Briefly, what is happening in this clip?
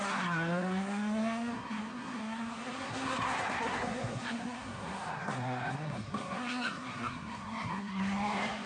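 Car drifting in circles in tyre smoke: the engine revs rise and fall over and over while the rear tyres screech.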